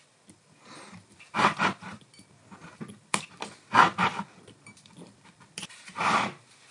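Pliers working thin copper soft jaws against the steel jaws of a three-jaw lathe chuck: three short scraping rasps and a couple of sharp metallic clicks as the copper is squeezed to a snug fit.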